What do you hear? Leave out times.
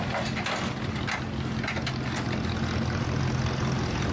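Car engines running at low speed as cars roll slowly past, a steady low hum.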